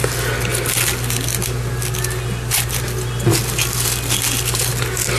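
Shredded crinkle paper rustling and crackling softly as it is gathered and twisted in the hands, in scattered brief crackles.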